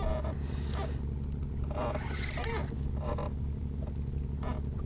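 Boat engine running with a steady low hum, with a few light clicks over it.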